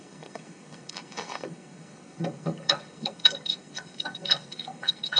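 Metallic clicking of a long-handled wrench working the large nut that holds a trailer hitch ball, starting about two and a half seconds in as a run of quick, irregular sharp ticks with a bright metallic ring.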